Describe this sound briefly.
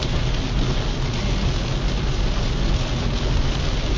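Heavy rain falling on a car's roof and windshield, heard from inside the moving car. Under it runs a steady low rumble of the car and its tyres on the flooded road.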